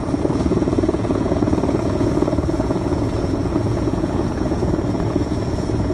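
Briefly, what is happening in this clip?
Sikorsky S-64 Skycrane heavy-lift helicopter hovering with a transmission-tower section slung beneath it. Its rotor noise and twin turbines run steadily throughout, with a constant high turbine whine over the steady rotor noise.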